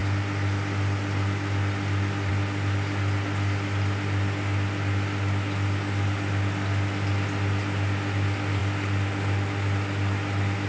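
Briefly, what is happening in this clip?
Steady electric hum of an aquarium pump with a constant hiss, pulsing slightly and evenly in loudness.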